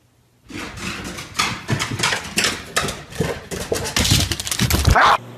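A bulldog coming down a wooden staircase: a quick, irregular run of thuds and knocks from its steps, with the loudest one just before it stops about five seconds in. A faint steady room hum follows.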